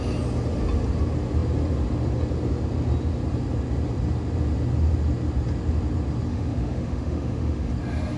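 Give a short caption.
Seibu 2000-series electric train heard from inside the car: a steady rumble of wheels on rail and running gear, under a motor whine that falls slowly in pitch as the train slows.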